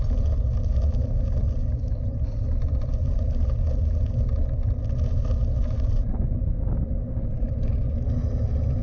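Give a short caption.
Wind buffeting and road rumble picked up by a handlebar-mounted GoPro Hero 5 on a moving bicycle.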